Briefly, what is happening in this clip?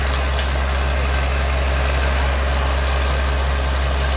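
Truck-mounted borewell drilling rig's diesel engine running steadily, a loud, even deep hum with a constant mechanical rush over it.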